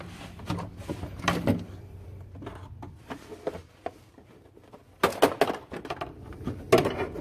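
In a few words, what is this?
fan shroud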